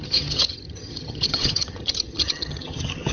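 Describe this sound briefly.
Wooden Brio toy trains and track pieces clacking and knocking as they are pushed along and handled, a few irregular light clicks.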